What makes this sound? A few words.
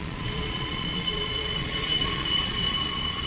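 squeal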